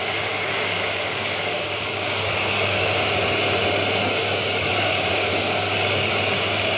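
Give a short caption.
Pillar drill running steadily with a steady low hum, a small end mill in its chuck cutting a Woodruff key slot into a metal shaft.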